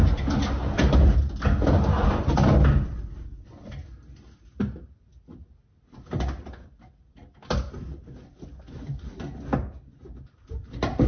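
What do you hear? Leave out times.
Irregular knocks, clunks and rustling from handling a clothes dryer and its disconnected vent duct.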